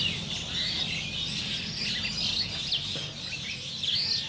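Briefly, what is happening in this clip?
Many caged birds chirping and squawking over one another: a dense, busy chorus of short high calls that runs on without a break.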